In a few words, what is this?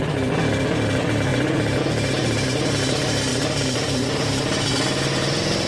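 motorcycle engine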